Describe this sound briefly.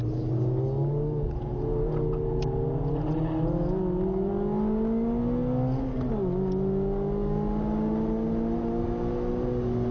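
Modified Mazda MX-5 ND's 2.0-litre Skyactiv four-cylinder with a 4-into-1 manifold and Cobalt muffler, heard from the open cockpit at track pace.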